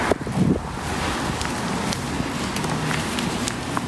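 Wind buffeting a phone microphone while walking outdoors: a steady, loud rumbling noise, with faint footsteps of sneakers on a concrete sidewalk.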